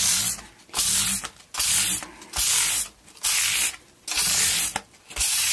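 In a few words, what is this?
sandpaper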